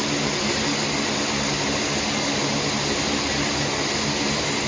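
WC-130J Hercules turboprop engines running on the ground: a steady drone from the six-bladed propellers with a constant high-pitched turbine whine over it.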